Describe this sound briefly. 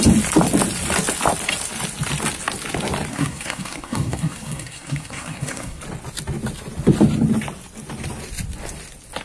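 Scattered thuds and scrapes of a long pole prying at a loose soil cliff face.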